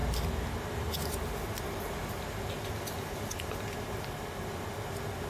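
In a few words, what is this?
keyboard keycap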